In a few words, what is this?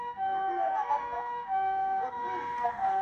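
ambulance siren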